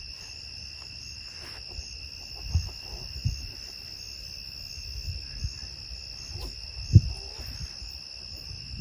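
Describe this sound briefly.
Night insects, likely crickets, chirping in a steady chorus at two high pitches.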